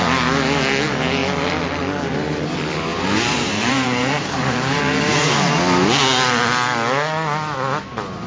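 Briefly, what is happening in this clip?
Off-road motorcycle engines revving up and down as several dirt bikes pass one after another, the pitch rising and falling with each throttle change, sometimes overlapping.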